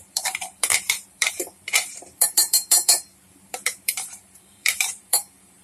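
Kitchen utensils clinking: a mixer-grinder jar being emptied of thick coconut chutney, scraped out and knocked against a steel bowl, giving a run of irregular sharp clinks and taps.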